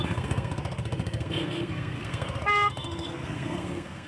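Many motorcycle engines idling together in a jam, a steady pulsing rumble. About halfway through, one short, loud vehicle horn blast sounds.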